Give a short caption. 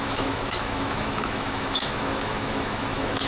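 Mechanism of a vintage Rolleicord twin-lens reflex camera clicking as its knurled side knob is turned by hand: many small irregular clicks.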